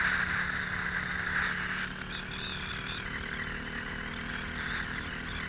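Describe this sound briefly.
Off-road motorcycle engine running under load, heard from on board.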